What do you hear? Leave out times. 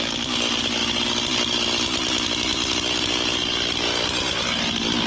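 Gas chainsaw cutting into oak wood, its engine note dipping again and again as the chain loads in the cut.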